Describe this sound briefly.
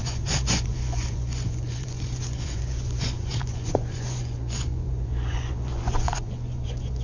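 Infant's breathy vocal noises close to the microphone.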